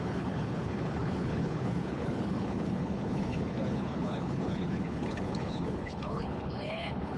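Steady low rumble of tyre and road noise inside a car cruising on a highway. A voice starts up near the end.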